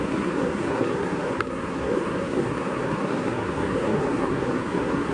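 A small stream running over rocks, a steady wash of water, with one short click about one and a half seconds in.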